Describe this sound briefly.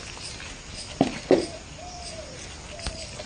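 Hands pulling bulbs from a split ripe jackfruit in a steel bowl: soft handling.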